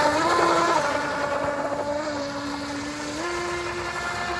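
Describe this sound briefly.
Pro Boat Miss Geico 29 RC catamaran's brushless electric motor whining as the boat runs across the water, its pitch rising and falling with the throttle.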